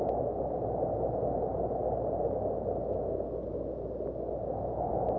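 Steady rushing noise drone with a low hum beneath it: a dark ambient sound bed. A couple of faint clicks come just after the start and one near the end.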